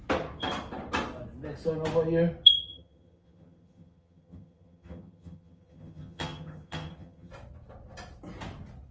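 Sharp metallic clicks and taps from a screwdriver working on the sheet-metal top of a clothes dryer, with a short, high ringing ping just before two and a half seconds in. A brief wordless grunt or hum from the worker comes around one and a half seconds in.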